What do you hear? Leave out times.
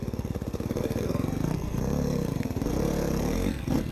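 Dirt bike engine heard close from the bike itself while riding, its pitch rising and falling over and over as the throttle is opened and rolled off, with several hard revs. A few short clatters are mixed in.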